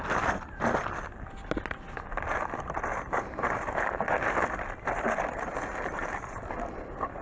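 Plastic bag holding new brake-pad hardware crinkling and rustling as it is handled and opened, with a few sharp clicks around one and a half seconds in.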